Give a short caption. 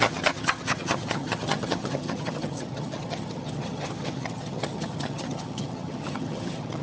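Gloved hands rubbing and pressing coarse pepper seasoning into a large raw pork shoulder on a stainless steel table, a gritty rubbing sound.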